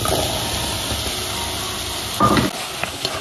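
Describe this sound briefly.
Chopped onion and vegetables sizzling in oil in a nonstick pot while a wooden spoon stirs, scrapes and knocks against the pan, with thicker stirring of beans and tomato paste later on.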